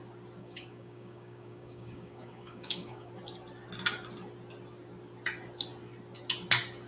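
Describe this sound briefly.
Snow crab leg and shrimp shells cracking and snapping as they are broken apart and peeled by hand, with eating sounds between. The sound comes as scattered sharp clicks.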